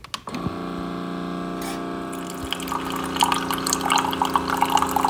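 Single-serve pod coffee maker starting to brew: a couple of button clicks, then its pump starts a steady hum under a second in. From about three seconds in, the coffee trickles and splashes into a ceramic mug over the hum.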